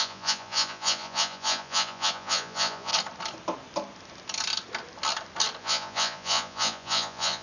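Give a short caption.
Ratchet with a 10 mm socket clicking as a fender bolt is backed out.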